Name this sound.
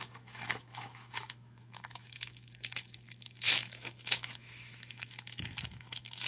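foil wrapper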